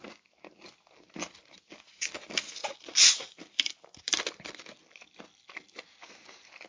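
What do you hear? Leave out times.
Close-miked eating of pizza: chewing with many short wet mouth clicks and smacks. A dense crinkling rustle.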